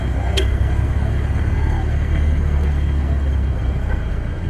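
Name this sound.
pickup truck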